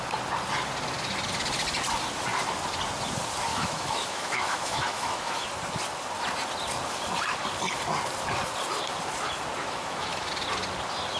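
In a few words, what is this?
dog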